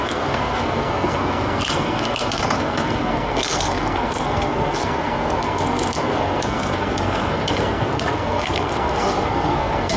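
Hands squishing rice and chicken curry together on steel plates as two people eat by hand. Scattered sharp clicks of fingers and utensils against the steel come and go over a steady background noise.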